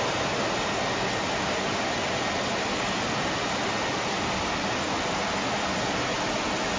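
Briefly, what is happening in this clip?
Wesumat rollover car-wash gantry brushing a car: rotating textile brushes sweeping over the wet body make a loud, steady rushing, with a faint hum from the drive motors underneath.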